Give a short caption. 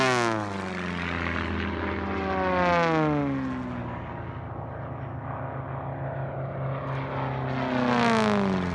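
Sport-class propeller race planes flying low past the pylon one after another, each engine note dropping sharply in pitch as it goes by. There are about seven passes.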